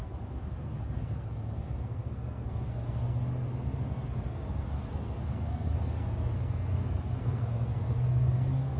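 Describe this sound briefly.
Motor vehicles passing on a road.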